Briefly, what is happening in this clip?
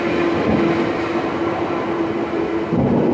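Fireworks going off in a continuous rumble of crackling bursts.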